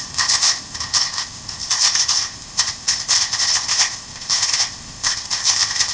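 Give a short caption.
An MF3RS M 2020 3x3 speedcube being turned fast during a timed solve: rapid, irregular bursts of clacking clicks as the layers snap round.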